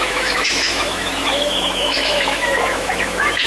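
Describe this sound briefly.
Wild songbirds singing and calling, several overlapping: a steady run of short chirps, whistles and quick trills.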